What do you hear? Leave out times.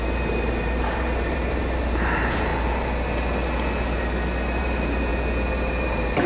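Okamoto ACC-1632DX surface grinder running with a steady hum.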